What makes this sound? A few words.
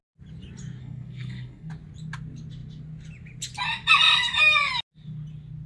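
rooster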